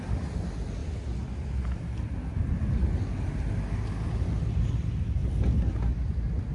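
Wind buffeting the microphone in a gusty low rumble, over the steady noise of street traffic.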